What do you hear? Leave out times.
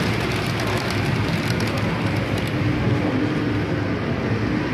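Model railway trains running on the layout: a steady rumble and hum of small motors and wheels on track.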